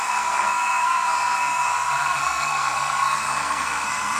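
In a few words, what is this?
model locomotive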